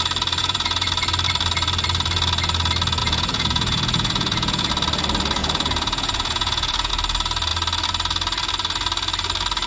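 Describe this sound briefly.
Domestic water meter with water flowing through it, giving a steady high-pitched whine made of several tones, over a faint low rumble.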